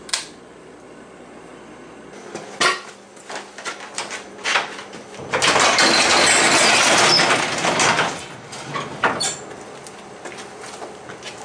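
Two sharp clicks from a pull-chain light switch, then scattered knocks and clanks. About halfway through, a sectional garage door rattles loudly open along its metal tracks for about three seconds.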